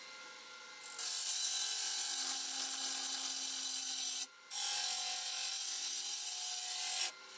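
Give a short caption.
Turning gouge cutting a spinning oak crotch hollow form on a wood lathe.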